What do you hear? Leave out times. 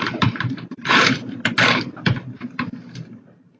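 Computer keyboard being typed on.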